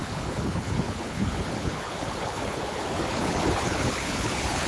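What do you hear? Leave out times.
Ocean surf heard close up at the water's edge: waves breaking and foam washing over the sand in a steady hiss. It swells in surges.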